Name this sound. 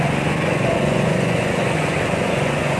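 motor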